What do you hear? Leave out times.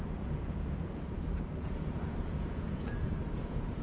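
Steady low hum of a restaurant dining room.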